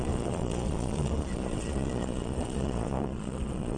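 Motorcycle engine running at a steady road speed, with wind rushing over the microphone.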